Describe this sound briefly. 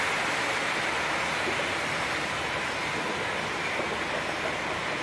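Hot oil frying a batch of snack pellets in a stainless-steel batch fryer: a loud, steady sizzling hiss.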